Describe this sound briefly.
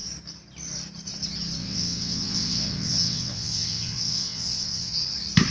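Dense, steady high twittering of swiftlet calls.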